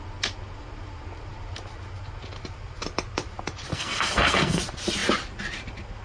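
Pages of a paper instruction manual being handled and turned. A single light tap comes first, then a few soft ticks, then the rustle of a page turning about three and a half to four and a half seconds in.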